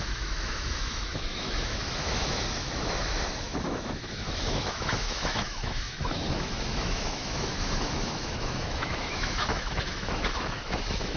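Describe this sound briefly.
Wind rushing over a camera microphone while skiing downhill fast, mixed with the hiss and scrape of skis carving turns on snow, swelling and easing with each turn.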